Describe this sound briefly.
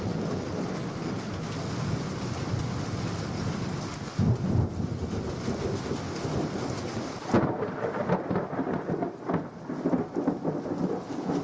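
Thunderstorm: steady rain with rolling thunder.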